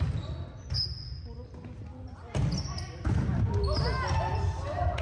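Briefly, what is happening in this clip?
Indoor volleyball play.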